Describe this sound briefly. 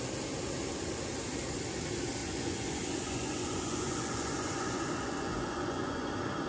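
Fish-pond aeration machinery running: a steady rushing noise of churned water and motors.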